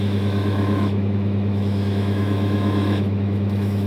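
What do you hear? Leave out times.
Wood lathe running with a steady motor hum while a gouge cuts the spinning wooden handle, the shaving noise coming in stretches with short pauses.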